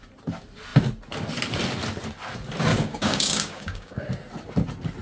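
Cardboard Lego box being slit open and handled: a utility knife scraping through the seal, knocks and rustles of the box, and a short rip about three and a half seconds in as the seal gives.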